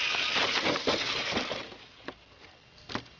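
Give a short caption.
Traxxas Slash 4x4 RC truck with a Velineon brushless motor driving fast on loose gravel: a rising electric-motor whine over the hiss of tyres on gravel. It fades for a moment with a couple of ticks.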